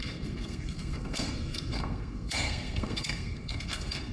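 Hand tools clicking and clinking against the steel steering knuckle of a truck's front suspension as a wrench works a nut held with locking pliers. Two sharper metallic clicks stand out, about a second and a half and two and a half seconds in, over a low steady hum.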